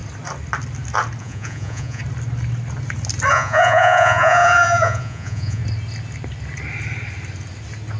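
A rooster crowing once, starting about three and a half seconds in and lasting about a second and a half, over a steady low hum.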